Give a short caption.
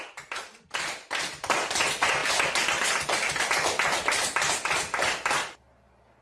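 A small group of children clapping by hand.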